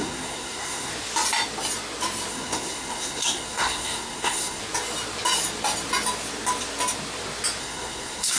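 Stainless steel bowl and plates clinking and scraping as curry is tipped and scraped from a steel bowl onto rice. There are irregular sharp metallic clinks, each with a brief ring, and the loudest pair comes near the end.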